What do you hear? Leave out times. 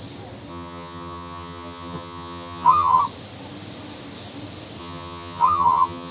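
Zebra dove calling.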